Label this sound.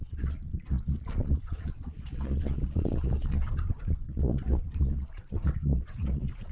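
wind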